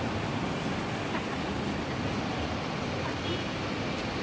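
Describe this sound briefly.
Steady street traffic noise, with a vehicle engine running as the rescue truck drives off; no siren sounds, only its warning lights are on.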